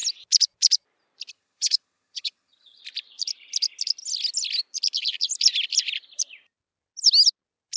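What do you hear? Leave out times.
White wagtail calling.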